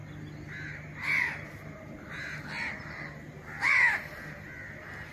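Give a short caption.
Crows cawing, a dozen or so short calls spaced out through the stretch.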